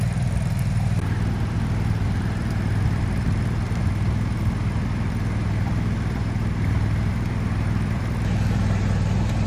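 A welding rig's engine-driven generator running steadily: an even, low engine drone with no change in speed.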